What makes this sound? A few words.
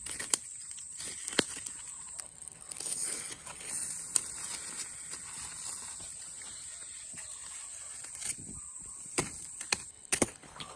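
foil crinkling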